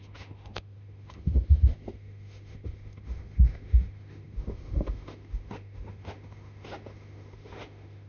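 Newborn kittens suckling at their mother cat: a scatter of small wet clicks and smacks over a faint rustle of cloth bedding. A few soft low thumps come about one and a half and three and a half seconds in.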